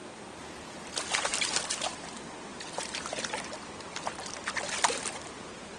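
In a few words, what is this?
fish splashing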